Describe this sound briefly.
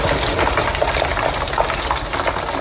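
Hot oil sizzling and crackling with many small pops as a batter-coated crocodile head is lowered into it to fry.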